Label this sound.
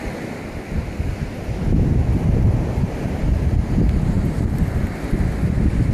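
wind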